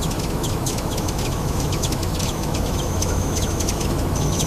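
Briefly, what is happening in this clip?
Hummingbirds around a nectar feeder: a steady patter of tiny high ticks and chips.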